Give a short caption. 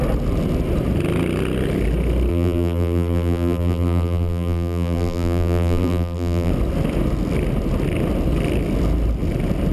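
Race kart Honda GX160 four-stroke engines running at speed on a circuit, heard onboard as a loud steady drone.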